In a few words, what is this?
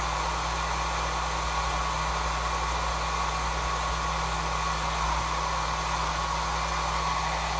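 hair dryer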